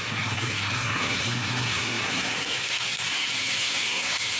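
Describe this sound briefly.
Chicken in gravy sizzling and bubbling in a stainless steel kadai over a raised gas flame as the gravy reduces, stirred now and then with a spatula, with a steady low hum underneath.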